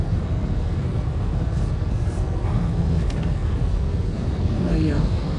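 Steady low rumble of a car driving, heard from inside the cabin, with faint voices now and then.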